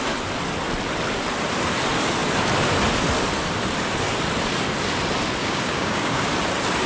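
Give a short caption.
Whitewater rapids rushing and churning around a canoe running through them.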